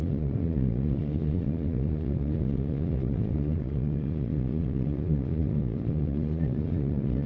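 Steady low roar inside the passenger cabin of an Embraer E175 in its climb after takeoff: the jet's turbofan engines and the rush of air over the fuselage, even throughout.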